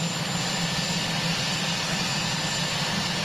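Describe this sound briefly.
Marine One, a Sikorsky VH-3 Sea King helicopter, with its turbine engines running steadily on the ground: a continuous low drone under a steady high-pitched turbine whine.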